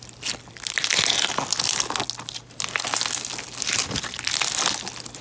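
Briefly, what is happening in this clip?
Clear fishbowl slime packed with plastic fishbowl beads being stretched, squeezed and poked by hand.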